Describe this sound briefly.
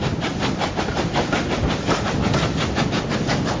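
Ex-GWR 0-6-0 pannier tank No. 5764 pulling away with a train. Its steam exhaust beats start slow and quicken steadily until they blur into a continuous roar with the carriage wheels running on the rails. It is heard from an open carriage window.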